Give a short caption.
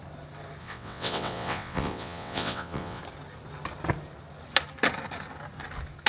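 Skateboard rolling on a concrete skatepark floor, with a string of sharp clacks and rattles from the board and trucks as the skater does flatground tricks.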